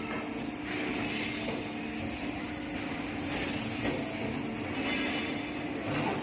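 CNC pipe bending machine working through a bend on a square aluminium profile tube: a steady motor hum with surges of hissing, grinding machine noise as the bending arm swings around the die.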